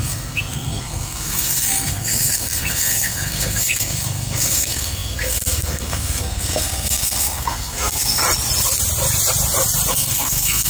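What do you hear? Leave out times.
A bully-type dog sniffing with its nose down in long dry grass: quick, irregular sniffs mixed with rustling grass stems as it moves.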